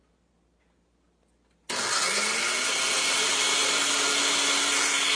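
Oster countertop blender with a glass jar, blending Oreo cookie crumbs. It switches on about one and a half seconds in with a short rising whine as the motor spins up, runs steadily for about three and a half seconds, then cuts off suddenly.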